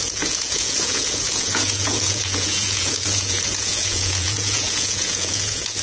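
Boiled tapioca (cassava) cubes sizzling in oil in a nonstick pan while a wooden spatula stirs them, with scattered scraping taps of the spatula against the pan.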